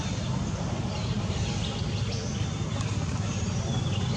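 Outdoor ambience: a steady low rumble, with faint short high-pitched chirps scattered over it.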